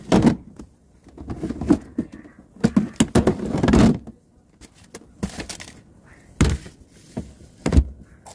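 Plastic food storage containers being set down and pushed onto glass refrigerator shelves: a series of hollow knocks and thunks, with a longer sliding scrape about three seconds in.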